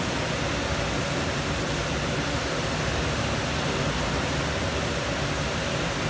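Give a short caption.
Automatic tunnel car wash's blower dryers running.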